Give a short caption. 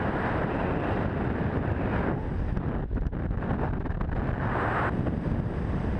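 Loud, steady wind noise on the microphone: air rushing past a speedflying pilot's harness-mounted camera in fast flight.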